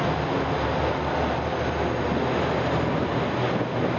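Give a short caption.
JR Shikoku 2000 series diesel express train running past at close range: a steady rumble of engines and wheels on the rails.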